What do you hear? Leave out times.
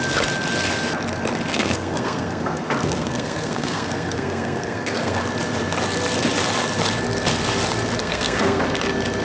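Foil insulated bag and plastic bag crinkling and rustling as they are handled and folded, with scattered light knocks and clicks as aluminium cans and a cake box are set in.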